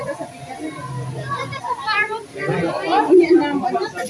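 Background chatter of several people talking at once, with children's voices among them.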